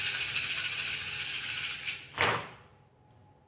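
A handful of divination pieces shaken in cupped hands, a steady rattle for about two seconds, then cast down onto a cloth-covered table about two and a half seconds in with one dull clatter. A few faint clicks follow as the pieces are handled.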